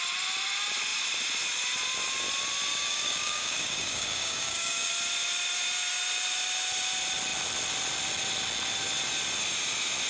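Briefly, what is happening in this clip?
Zip-line trolley pulleys running along a steel cable.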